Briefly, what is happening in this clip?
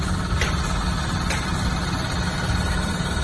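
A steady low rumble, like a machine running.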